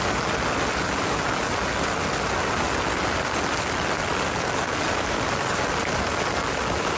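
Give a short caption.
Steady rain falling: an even hiss with a few faint ticks of single drops.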